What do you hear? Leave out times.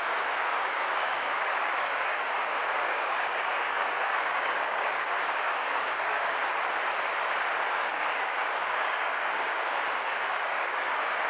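Steady rush of a small, rocky mountain stream's running water.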